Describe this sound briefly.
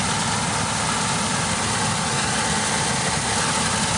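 New Holland CX8070 combine harvester running under load while harvesting rice: a steady engine and threshing-machinery drone with hiss.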